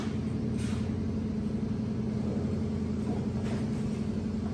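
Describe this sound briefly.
Automatic plastic jar stretch blow molding machine running with a steady hum.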